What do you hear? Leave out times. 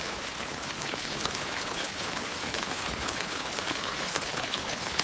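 Light rain falling, an even patter of fine drop ticks.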